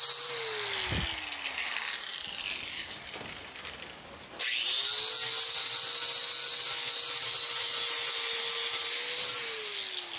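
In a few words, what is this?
angle grinder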